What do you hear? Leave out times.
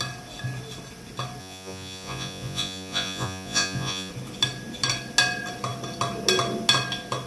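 A plastic spoon stirring water in a glass beaker, tapping the glass in faint, irregular clinks that ring briefly.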